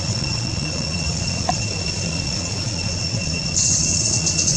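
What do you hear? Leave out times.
Outdoor ambience.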